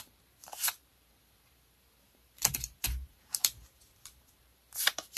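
Magic: The Gathering trading cards being flipped through by hand, the stiff cards sliding and snapping against each other in a few separate clusters of short clicks.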